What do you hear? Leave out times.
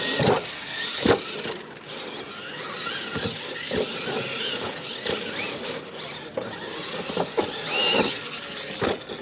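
Radio-controlled monster trucks racing on dirt: their electric motors whine, rising and falling in pitch as they accelerate and back off, over a rough scrabbling noise, with several sharp knocks as they land and hit the ramps.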